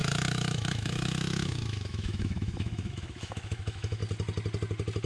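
Honda CRF100F pit bike's small single-cylinder four-stroke engine running under throttle as it is ridden over grass. About one and a half seconds in it drops to idle, with a steady putter of separate firing pulses.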